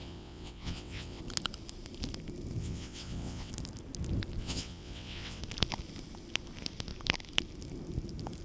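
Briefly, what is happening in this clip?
Glass facial ice globes rubbed and pressed against a furry microphone windscreen close to the mic, giving a continuous irregular crackling of fur with scattered sharp clicks.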